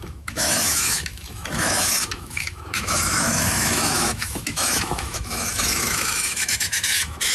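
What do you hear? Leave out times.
A small paint scraper scraping frost off the inside of a windshield.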